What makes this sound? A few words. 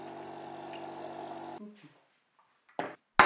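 coffee machine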